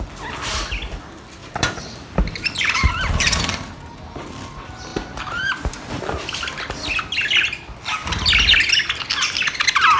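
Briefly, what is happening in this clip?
A flock of budgerigars chattering: many overlapping short chirps, warbles and squawks, with a few sharp knocks in between.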